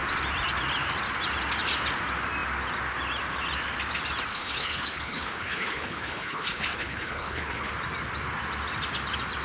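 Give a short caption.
Birds singing, with repeated quick trills, over a steady background of outdoor noise.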